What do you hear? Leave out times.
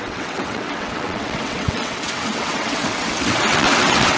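Surf washing onto a sandy beach in a steady wind, with wind buffeting the microphone in low thuds.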